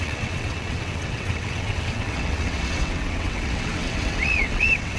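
Small fishing boat under way: a steady low rumble with wind and water rushing past. Two short, high chirps sound near the end.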